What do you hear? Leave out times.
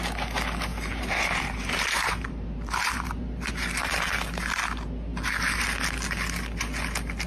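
Dry pet kibble rattling and scraping against plastic as it is scooped with a clear plastic cup from a plastic tub, in scattered bursts with sharp clicks, over a steady low hum.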